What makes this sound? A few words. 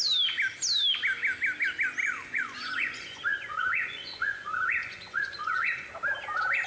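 songbirds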